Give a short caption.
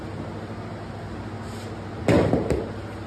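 Hot metal bread loaf tins knocking down onto a stone floor as they are unloaded from a bakery rack oven.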